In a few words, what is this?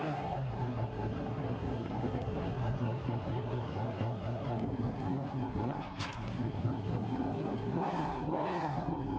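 race car engine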